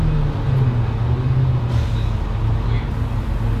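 City bus engine running, heard from inside the passenger cabin as a steady low drone, its pitch settling slightly about half a second in.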